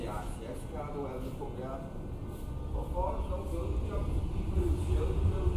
The Tram Station at Prestwich, Manchester.
Manchester UK, 29 October 2008